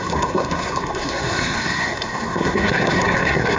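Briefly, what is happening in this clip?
Scuba diver breathing through a regulator underwater.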